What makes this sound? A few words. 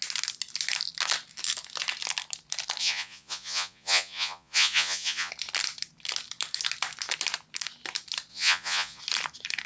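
plastic wrapper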